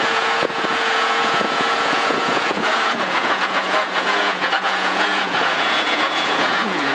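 Opel Corsa B rally car's engine heard from inside the cabin, held at high revs at first, then revs falling and jumping back up as the car brakes and downshifts from fifth through fourth to third. Loose gravel rattles and pings against the underside throughout.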